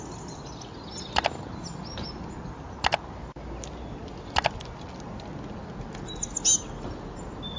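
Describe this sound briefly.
Small songbirds chirping.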